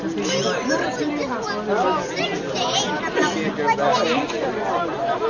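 Indistinct chatter of voices talking, with one short sharp knock a little before three and a half seconds in.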